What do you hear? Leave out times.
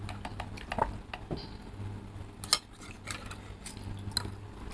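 Metal forks and spoons clinking and scraping against bowls as noodles are stirred and lifted, with scattered sharp clinks.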